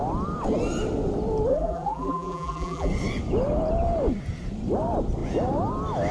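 The four brushless motors (Axis Flying Black Bird V3, 1975 kV) of a 5-inch FPV quadcopter whining as they spin, the pitch climbing and falling with the throttle over a steady rush of air noise. There is a long climb to a high, held tone about one and a half to two and a half seconds in. Near the end the whine drops almost away as the throttle is cut, then punches quickly back up.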